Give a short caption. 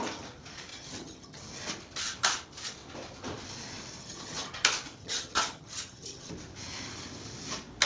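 Putty knife scraping and tapping against a fibre-cement ceiling board as joint compound is spread over a gauze-taped seam, in many short, irregular strokes.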